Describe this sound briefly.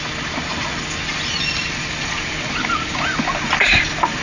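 Chicken liver and gizzard adobo simmering in a frying pan.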